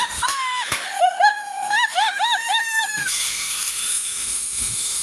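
A battery-operated toy train running steadily along its plastic track, with a child's high voice calling out over it for the first half, then only the train's running noise.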